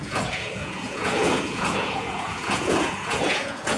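Factory-floor noise from PCB assembly line machinery running, rising and falling unevenly with no steady rhythm.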